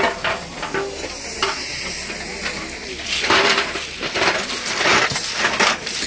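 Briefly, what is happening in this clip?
Track maintenance work on a railway line: a steady hiss with scattered sharp clinks and knocks from tools and ballast stones, and voices.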